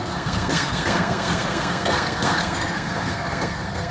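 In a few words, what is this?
diesel locomotive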